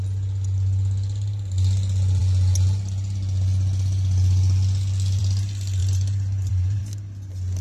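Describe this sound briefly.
Light metallic clinking and rattling of the pistons, brass slippers and retainer plate of a Cat 424B hydraulic pump's rotating group as they are handled and fitted, with a few sharp clinks. A steady low hum runs underneath, with stretches of hiss at times.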